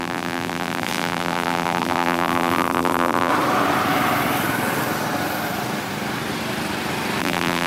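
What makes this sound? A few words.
vehicle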